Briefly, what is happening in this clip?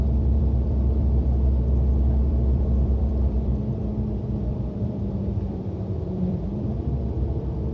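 City transit bus running, heard from inside the passenger cabin.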